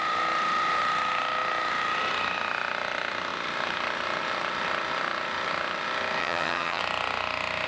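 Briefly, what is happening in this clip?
Handheld percussive massage gun running against a person's back: a steady motor whine over rapid hammering pulses, the whine fading in and out at times.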